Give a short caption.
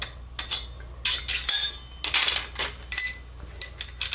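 Steel parts clinking and scraping as sprockets, a brake rotor and hubs are slid along a steel go-kart live axle.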